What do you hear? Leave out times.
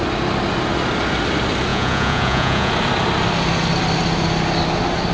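Steady city street ambience: traffic noise with the low hum of passing vehicle engines.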